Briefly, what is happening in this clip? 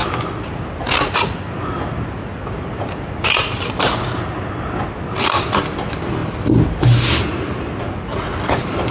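Small craft scissors snipping into card stock: short, sharp snips, several of them in close pairs, cutting slits along the score lines of a paper box.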